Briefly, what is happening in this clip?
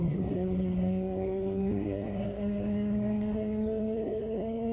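Renault Clio Cup race car's four-cylinder engine at high revs, heard from inside the stripped cabin. The note climbs slowly and drops in steps at upshifts.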